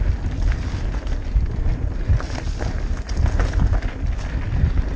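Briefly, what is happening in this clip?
Mountain bike ridden fast over a dirt singletrack: wind rushing over the microphone and tyre rumble, with frequent clicks and rattles from the bike over the bumps.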